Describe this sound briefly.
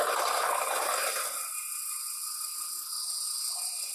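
Milling cutter on a planer mill roughing a steel press brake die.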